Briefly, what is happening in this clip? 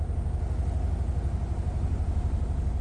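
Fishing charter boat's engine running steadily while underway, a low hum with wind buffeting the microphone.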